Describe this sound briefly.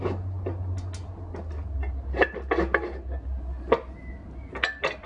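A machined Acme nut knocking and clinking against the cast-iron vice body as it is shifted and seated by hand in its pocket: a series of short metallic clinks, some in quick clusters, over a low steady hum.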